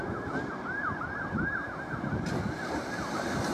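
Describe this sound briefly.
Class 156 Sprinter diesel multiple unit creeping along the curved platform track, its wheels squealing with a rapid warbling wail over a low rumble.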